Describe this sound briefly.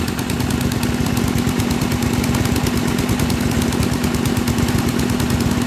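Custom cafe-racer motorcycles idling with aftermarket exhausts, a loud steady engine drone with rapid exhaust pulses.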